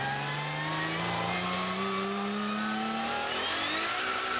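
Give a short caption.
Nissan GT-R R35's VR38DETT twin-turbo 3.8-litre V6, swapped into a Nissan 200SX S13 drift car, heard from inside the cockpit at hard throttle.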